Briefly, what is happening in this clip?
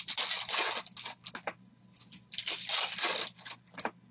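A Panini Prizm retail basketball card box being opened and its foil wrapper packs handled and torn open: repeated bursts of crinkling, tearing wrapper, with a few sharp clicks and taps in between.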